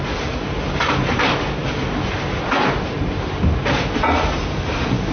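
Dishes and kitchen utensils clinking and knocking while food is dished up: about five short, separate knocks scattered over a few seconds.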